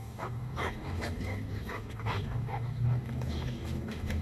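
A wet Rottweiler panting in quick, uneven breaths.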